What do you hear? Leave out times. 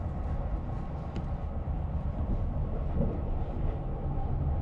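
Electric train running, heard from inside a passenger carriage: a steady rumble of wheels on rails.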